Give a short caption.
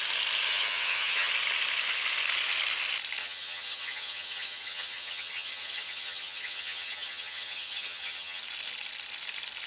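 Sausages frying in hot oil in a frying pan: a steady sizzle with fine crackling.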